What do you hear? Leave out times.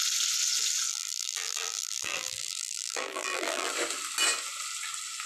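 Chopped onions sizzling as they hit hot oil and ghee with whole spices in an aluminium pot, the sizzle dying down gradually. Several sharp knocks and scrapes of a metal slotted spoon against the pot as the onions are stirred.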